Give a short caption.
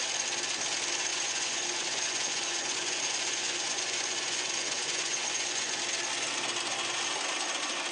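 Craftsman Atlas 12-inch lathe running with its change-gear train engaged: the straight-cut spur gears make a loud, steady mechanical noise, the gear noise the owner calls super noisy.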